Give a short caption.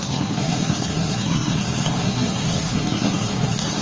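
A combine harvester runs loud and steady beside a truck full of grain.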